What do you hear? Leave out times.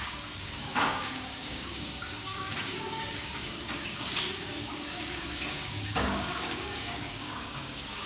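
Kitchen tap running steadily into a sink during dishwashing, with a few sharp clinks of dishes.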